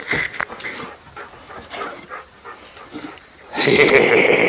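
A dog panting hard and fast, starting loud about three-quarters of the way in, after a few faint small sounds.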